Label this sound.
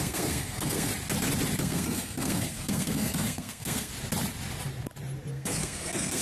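firecracker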